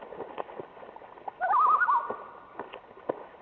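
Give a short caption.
Irregular splashing of water as two loons fight on the surface.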